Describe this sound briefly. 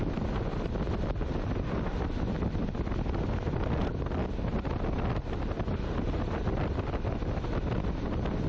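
Steady wind rushing over the microphone of a camera on a motorcycle moving at road speed, a constant low rumbling hiss with no clear engine note.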